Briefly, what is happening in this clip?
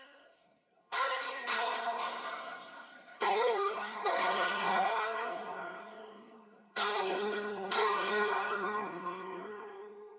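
A ring of five church bells in a slightly sharp F3, cast by Angelo Ottolina of Bergamo in 1957, played as a solemn festive peal.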